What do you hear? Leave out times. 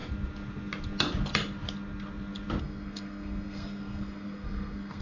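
Metal spoons clinking and tapping against ceramic bowls and plates during a meal: a few light, scattered clinks, some with a brief ring, over a steady low hum.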